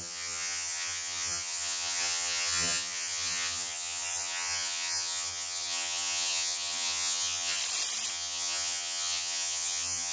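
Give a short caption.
Two whole chickens sizzling as they brown in fat in an enamelled cast-iron pot, a steady frying hiss.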